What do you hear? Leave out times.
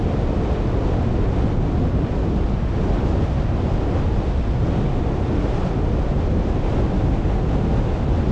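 Steady low rumble of a vehicle driving along a road: tyre and road noise mixed with wind, even in level throughout.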